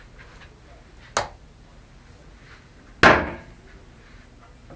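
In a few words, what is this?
wardrobe door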